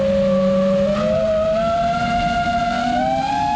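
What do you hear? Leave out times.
Brushless motors and three-blade propellers of a 5-inch FPV quadcopter whining loudly, recorded on board.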